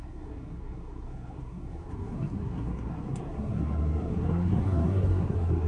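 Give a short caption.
Running sound of a 2010 Isuzu Erga PDG-LV234L2 city bus, heard from inside the cabin with the air conditioning running.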